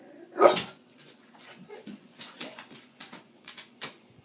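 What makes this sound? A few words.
dog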